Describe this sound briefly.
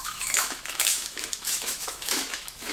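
Crunchy Japanese snacks being chewed close by, with snack wrappers crinkling: an irregular run of crackles and crunches.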